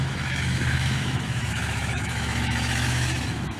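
A steady low hum, motor-like, over a broad hiss; the hum drops away about three and a half seconds in.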